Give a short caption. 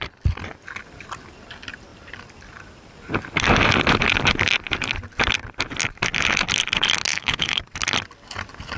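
German Shepherd eating from a bowl right against a GoPro Hero3+ Black lying in it.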